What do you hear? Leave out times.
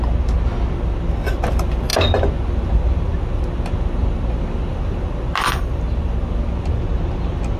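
Light metallic clinks and taps from a hex key and a 7-1/4 inch carbide-tooth saw blade being handled while the blade is fitted onto a miter saw's arbor.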